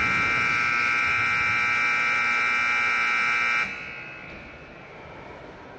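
Arena scoreboard horn giving one steady, loud blare of about four seconds that cuts off suddenly, leaving the rink's background noise.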